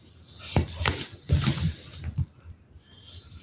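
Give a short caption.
Pencil scratching over paper in short strokes.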